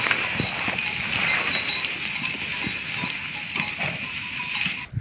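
A flock of sheep on the move through scrub: many small bells clinking at different pitches, with hooves knocking and trampling through the brush. The sound cuts off abruptly shortly before the end.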